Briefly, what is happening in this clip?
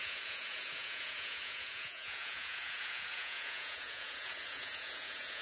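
Kelp noodles stir-frying in a hot pan: a steady sizzle while they are turned with a silicone spoon, with a couple of faint taps.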